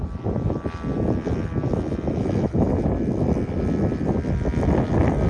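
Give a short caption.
OS FS-120 four-stroke glow engine in a quarter-scale RC Clipped Wing Cub, turning a 14x8 propeller and running smoothly as the model flies overhead.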